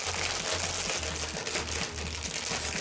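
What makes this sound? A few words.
plastic bag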